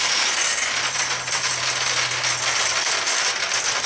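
Steady rattling, clicking clatter with a low hum through the middle.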